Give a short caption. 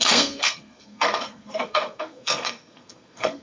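Pneumatic brad nailer firing 2-inch brads into wood.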